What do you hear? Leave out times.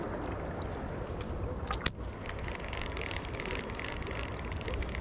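Baitcasting rod and reel on a cast and retrieve.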